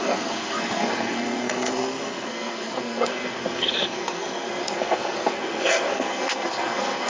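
Steady background noise inside a car, with faint muffled voices and a few small clicks.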